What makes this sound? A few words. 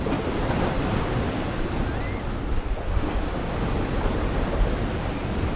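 ocean waves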